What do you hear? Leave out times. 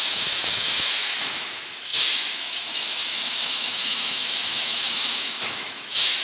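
Automatic chain-link fence weaving machine running.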